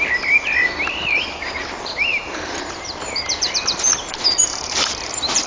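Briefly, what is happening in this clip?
Songbird singing.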